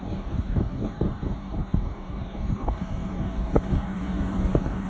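Car driving slowly over pavement, heard from inside the cabin: a low, steady engine and tyre rumble with scattered short ticks and knocks.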